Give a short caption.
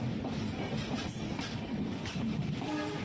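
Passenger train coaches passing close by on the adjacent track: a steady heavy rumble with wheels clattering over the rail joints.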